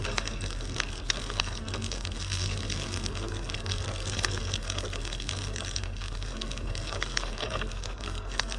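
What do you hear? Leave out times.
Fiat Panda 4x4 driving on a snowy track, heard from its roof: a steady engine hum and running noise, with a fast rattle and scattered sharp clicks throughout.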